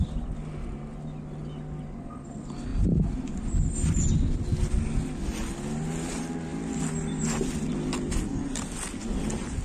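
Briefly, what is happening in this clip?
Footsteps walking through grass. A few low rumbles of wind on the microphone come and go.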